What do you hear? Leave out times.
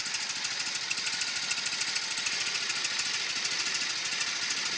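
1976 Harley-Davidson Shovelhead 1200 air-cooled V-twin idling on choke, a fast, steady pulsing beat.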